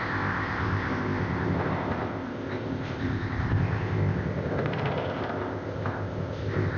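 Scania V8 truck engine and exhaust running inside a tunnel as the truck drives slowly past: a loud, deep, steady exhaust note that swells a little about four seconds in.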